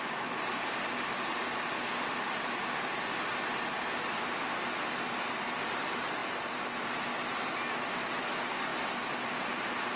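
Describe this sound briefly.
Fire apparatus diesel engine running hard to drive its pump or aerial ladder.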